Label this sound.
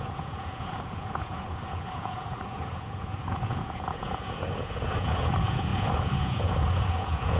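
kayak on sea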